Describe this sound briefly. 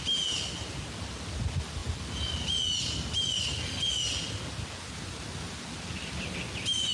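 A songbird singing.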